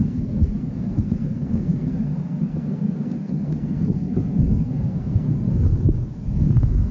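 Low, muffled underwater rumble picked up by a submerged GoPro, with a few faint ticks scattered through it.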